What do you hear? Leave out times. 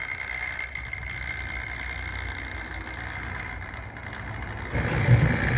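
OO gauge model of a Bulleid 'Spam Can' Pacific with a replacement motor, running round the layout with coaches: a steady, a little noisy electric-motor whine over wheels rumbling on the track.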